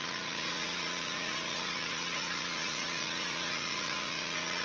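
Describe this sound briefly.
Gas-engine pressure washer running steadily under load, with the constant hiss of its high-pressure spray striking a building's wall.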